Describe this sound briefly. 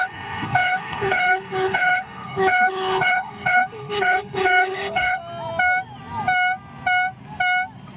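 Handheld plastic fan horn blown by spectators: a long held note.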